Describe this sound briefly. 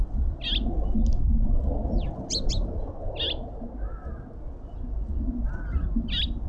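Small garden birds giving short, high chirps at irregular intervals.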